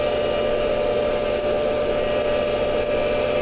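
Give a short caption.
Cincinnati tool and cutter grinder running with a steady hum while its wheel grinds the outside diameter of an end mill turned in a Rotadex fixture.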